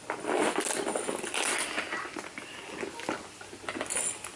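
A quilted leather crossbody bag being handled and turned over: its metal chain strap clinks and the leather rustles, in short bursts with the loudest about half a second and nearly two seconds in and a smaller one near the end.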